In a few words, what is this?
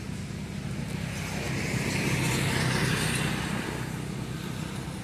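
vehicle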